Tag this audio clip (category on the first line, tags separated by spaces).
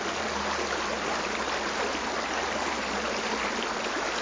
Sound effects > Natural elements and explosions
brook filed recording river stream water